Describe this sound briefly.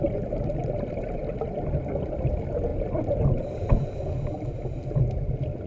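Scuba regulator breathing recorded underwater through a camera housing. Muffled bubbling and gurgling of exhaled air.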